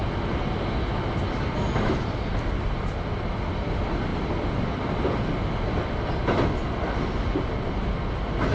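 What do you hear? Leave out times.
Keihan electric train running at speed, heard from inside the driver's cab: a steady rumble of wheels on rail with scattered sharp clicks over the rail joints and points.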